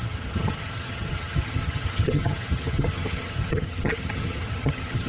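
Irregular low thumps and rubbing, with scattered sharp clicks, from a parrot's feathered body and beak brushing and knocking against the microphone at point-blank range; the strongest knocks come about three and a half seconds in.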